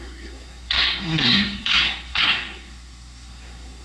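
Four sharp strikes, evenly spaced about half a second apart, each trailing off with a ringing decay.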